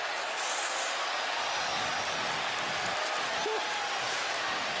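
Steady crowd noise from a basketball arena audience, an even hubbub.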